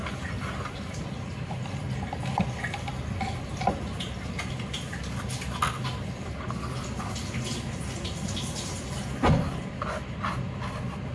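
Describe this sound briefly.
Small soft taps and clicks of chopped garlic pieces being picked up and pressed into a silicone ice-cube tray on a stone counter. A few sharper knocks stand out.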